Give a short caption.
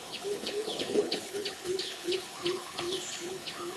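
Forest birds calling over rapid high chirping that never stops.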